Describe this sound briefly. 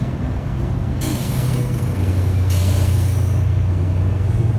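Diesel-hauled commuter train running in along a station platform.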